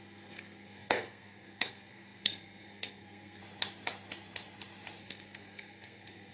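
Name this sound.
hands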